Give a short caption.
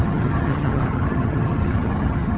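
Steady low rumble of a moving car heard from inside its cabin: tyre and engine noise at a steady cruising speed.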